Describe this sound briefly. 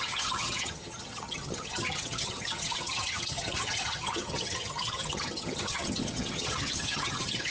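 Kitchen tap running into a stainless steel sink, the stream splashing over a whole raw chicken as it is rinsed and turned by hand, the splashing rising and falling unevenly.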